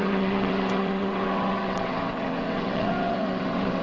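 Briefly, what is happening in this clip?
Mud-bog truck on tractor tires, its engine running hard through a deep mud pit. The pitch rises and falls.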